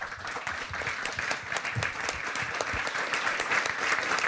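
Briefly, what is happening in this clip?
Audience and panelists applauding.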